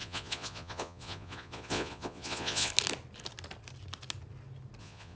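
Clear plastic packaging crinkling and crackling as it is handled, busiest about one and a half to two and a half seconds in, then quieter.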